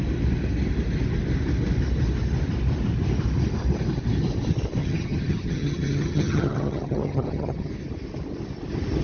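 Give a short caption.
Freight train's tank cars and covered hoppers rolling past close by: a steady rumble of steel wheels on the rails, with many short wheel clicks.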